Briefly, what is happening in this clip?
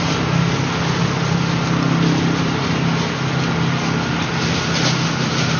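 Steady low engine hum of motor traffic.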